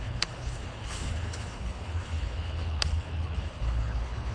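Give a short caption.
Steady low rumble of wind on the microphone over the even wash of river water.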